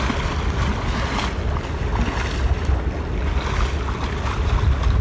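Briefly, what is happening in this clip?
Seawater splashing and sloshing around a ship's bulbous bow as sea lions swim and surface against it, the hiss swelling in irregular surges. Wind rumbles on the microphone underneath.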